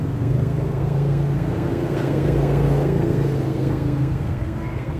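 A motor vehicle engine running with a steady low hum in the background, which gets a little louder around the middle.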